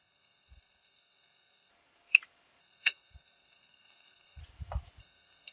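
A few sharp clicks from working a computer at a desk: two about two and two and a half seconds in and a small one near the end, with a short cluster of soft low knocks about four and a half seconds in, over quiet room tone with a faint steady hum.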